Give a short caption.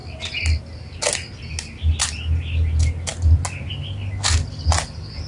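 Caged spotted dove preening right at the microphone.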